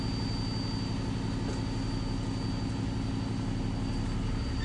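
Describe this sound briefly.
Cummins ISX15 inline-six diesel of a 2014 Peterbilt 389 truck running steadily.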